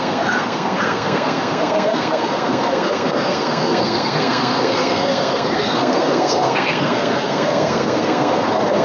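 Mercury 225 outboard motor running steadily at low throttle, pushing a bass boat up onto its trailer, with the propeller churning the water.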